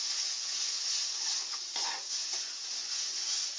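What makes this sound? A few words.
frying food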